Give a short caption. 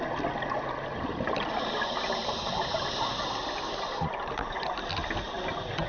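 Scuba regulator breathing heard underwater.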